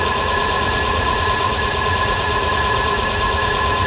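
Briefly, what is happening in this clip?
Electric potter's wheel running with a steady hum and a thin, constant whine over it.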